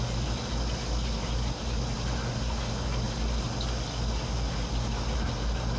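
Steady low background hum with faint, continuous insect chirping high above it.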